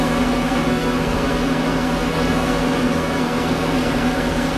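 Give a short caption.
Kubota Grand L4760 tractor's four-cylinder diesel engine running steadily while it drives a front-mounted snowblower that is throwing snow. It is heard from inside the tractor's cab as an even, unchanging drone.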